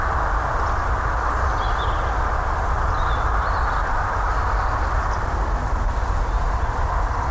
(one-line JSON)
{"title": "Pontop Pike transmitting station, County Durham, UK - Pontop Pike transmitting station", "date": "2016-08-24 20:15:00", "description": "Recording on lane leading to Pontop Pike transmitting station. Facing North into field with cows, farting. Bird in bush opposite and other birds sounds. Recorded at sunset on Sony PCM-M10", "latitude": "54.87", "longitude": "-1.77", "altitude": "297", "timezone": "Europe/London"}